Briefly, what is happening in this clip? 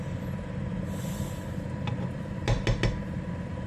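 A steady low hum with a faint steady tone under it. A few sharp utensil knocks stand out.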